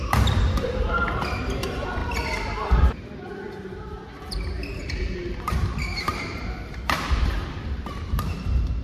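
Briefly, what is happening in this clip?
Badminton rally in a large, echoing sports hall: sharp racket strikes on the shuttlecock at irregular intervals, with players' shoes on the court.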